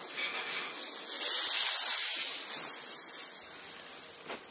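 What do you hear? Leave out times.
Skis scraping over packed snow as a skier passes close by.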